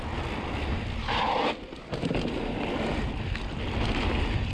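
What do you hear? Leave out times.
Mountain bike riding down a dirt trail: steady wind buffeting on the microphone and tyre rumble, broken by knocks and rattles from the bike over the bumps.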